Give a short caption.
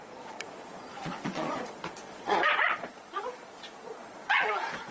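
German Shepherd dog and puppy in rough play.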